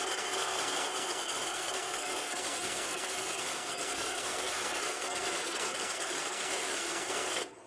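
Vertical band saw cutting a small steel bracket: a steady, high-pitched hiss of the blade in the metal. About seven seconds in it stops suddenly and drops to a much quieter sound with a few faint ticks.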